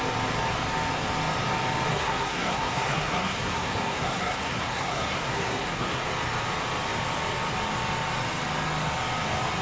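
Steady indoor room noise: an even hiss with a constant thin tone and a faint low murmur underneath, with no distinct event.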